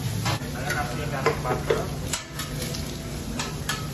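Food sizzling on a hibachi steel flat-top griddle while metal spatulas scrape and tap across the hot plate, turning diced chicken, with several sharp metal-on-metal clicks.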